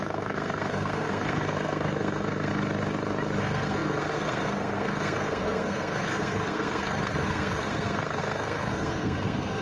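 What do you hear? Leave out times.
A distant military helicopter hovering, its rotor and engine making a steady drone, with people's voices underneath.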